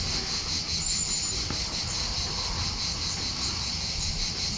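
Cicadas singing, a continuous high-pitched buzz that holds steady throughout.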